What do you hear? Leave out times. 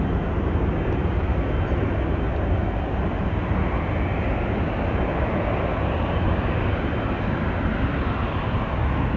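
GE90 turbofans of a Boeing 777 freighter taxiing at low thrust: a steady jet rumble with a thin fan whine.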